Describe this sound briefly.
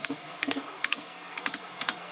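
Wooden mallet striking a wood chisel cutting into a tree stump.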